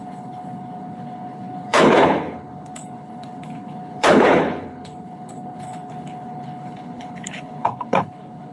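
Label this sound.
gunshot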